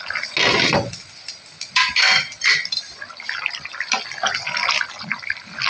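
Curry simmering and bubbling in a non-stick frying pan, with knocks and scrapes as a glass lid is handled over the pan and a wooden spatula stirs. The loudest clatter comes about half a second in, with more knocks about one and a half to two and a half seconds in.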